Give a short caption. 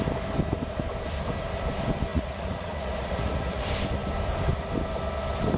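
EWS Class 67 diesel-electric locomotive, with its two-stroke V12 engine, running past close by with a train of coaches.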